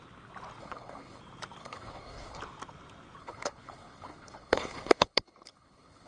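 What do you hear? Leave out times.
Water lapping against a small outrigger fishing boat, with scattered light clicks and knocks from the boat and tackle.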